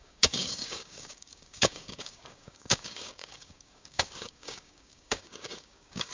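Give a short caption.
Spade chopping and scraping into snow and soil, with irregular sharp strikes.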